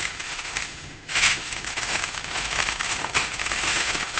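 Plastic strip packets of diamond painting drills crinkling and crackling as they are handled, with a louder crackle about one and a half seconds in.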